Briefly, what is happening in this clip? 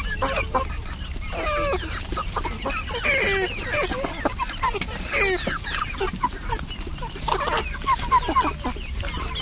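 A flock of country chickens clucking and chattering continuously as they crowd in to feed, with many short sharp taps of beaks pecking at a slab of oil cake pressed against the wire mesh.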